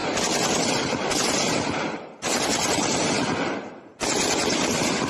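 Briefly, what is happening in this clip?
5.56 mm INSAS-family assault rifle firing on full automatic.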